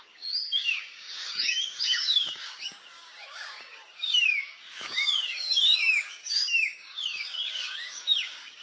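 Several birds singing together in a forest, with many quick, downward-sliding whistled notes overlapping one another. A few soft knocks are scattered through it.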